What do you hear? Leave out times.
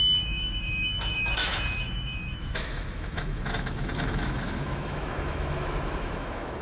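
Elevator running inside a bridge pylon: a steady low rumble heard from inside the cabin.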